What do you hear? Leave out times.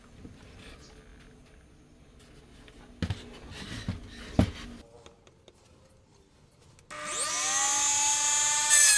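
A few light wooden knocks and clicks.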